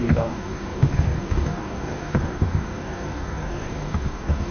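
Computer keyboard keystrokes: irregular soft clicks as a search term is typed, over a steady faint electrical hum.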